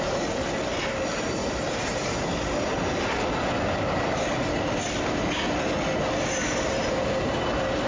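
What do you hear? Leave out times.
Empty covered hopper cars of a freight train rolling past, steel wheels squealing against the rails over a steady rumble and clatter. The squeal comes in several high, steady tones.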